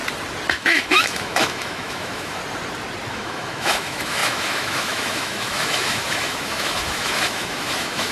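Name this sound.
bamboo shoot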